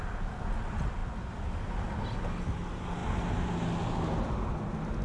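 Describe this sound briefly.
Steady noise of road traffic driving past on the adjacent highway bridge.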